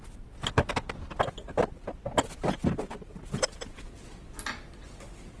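Small decorative objects, ceramic pots and candle holders, being handled and set down on a shelf: a run of irregular light knocks and clicks, with a sharper ringing clink about four and a half seconds in.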